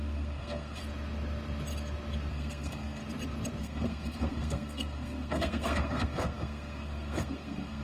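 Metal tools and roller-furler parts being handled on a workbench: a run of clinks and knocks, sharpest in the second half, over a steady low hum.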